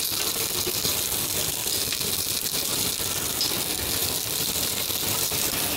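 Mackerel fillets sizzling and crackling faintly, skin down on a wire rack over a gas flame as the skin chars; the sizzle is strongest at first and slowly dies down.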